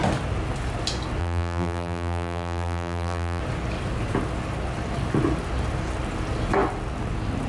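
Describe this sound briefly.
Pot of squash simmering steadily on the stove, with occasional sharp clicks and scrapes of a knife and fork on a cutting board as boiled chicken is shredded.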